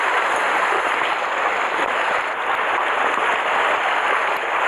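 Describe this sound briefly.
Steady hiss of sea water washing and fizzing against a rocky shore, with faint small clicks through it.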